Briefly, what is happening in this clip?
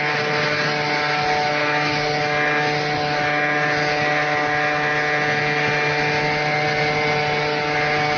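Hitachi RB24EAP handheld leaf blower's 23.9 cc two-stroke engine running at a steady, unchanging pitch, with the rush of air from the blower nozzle.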